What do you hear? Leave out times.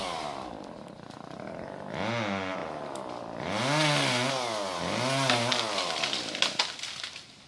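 Chainsaw engine revving in bursts.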